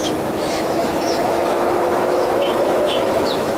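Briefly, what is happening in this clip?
Small birds chirping, short high calls scattered throughout, sometimes several in quick succession, over a steady rural background hiss.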